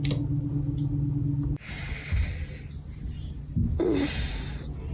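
A steady low hum, then after a cut two breathy exhales close to a phone microphone, the second starting with a little voice like a sigh.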